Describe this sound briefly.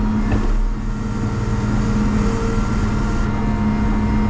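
Cat 953C track loader's diesel engine running under working load, its pitch shifting now and then.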